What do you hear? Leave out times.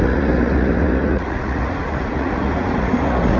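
City bus approaching and driving past close by in the bus lane.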